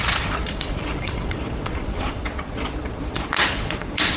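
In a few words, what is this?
wrapping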